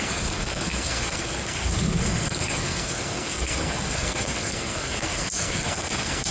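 A low rumble from the overcast sky ahead of a rain storm, swelling about two seconds in, under a steady hiss with scattered sharp ticks, the loudest one about five and a half seconds in.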